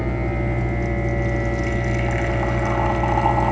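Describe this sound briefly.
Keurig Mini Plus single-cup coffee maker running a flush cycle with no pod: a steady hum.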